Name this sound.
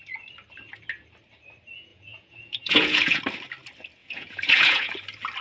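fish splashing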